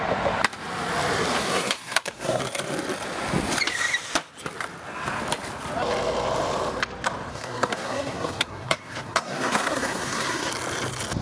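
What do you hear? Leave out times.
Skateboard wheels rolling on concrete, with the sharp clacks and knocks of the board being popped and landing again and again.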